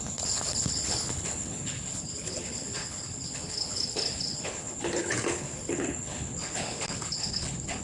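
Light clicks and scrapes of hands and a small screwdriver working on an air conditioner's circuit board and heatsink screws, two sharp clicks about half a second in. Behind them runs a steady high-pitched whine with intermittent high chirping.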